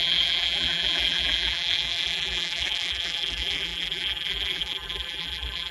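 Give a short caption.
Regner Class A Climax live-steam garden locomotive running along the track, with the steady hiss of its steam and the clatter of its geared running gear.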